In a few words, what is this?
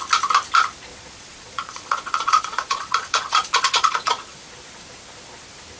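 stirring rod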